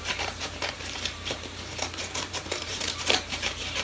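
Scissors snipping through a sheet of cardstock in a quick, irregular run of short cuts, with paper rustling as the sheet is handled.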